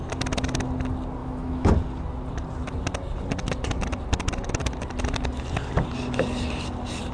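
A Dodge Charger's trunk lid shut with a single thump about one and a half seconds in, followed by scattered light clicks and taps as the car is handled, and a rear door opened near the end.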